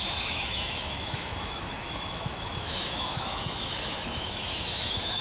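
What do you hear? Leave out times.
Songbirds chirping and singing throughout, many short high calls overlapping, over a steady low background rumble.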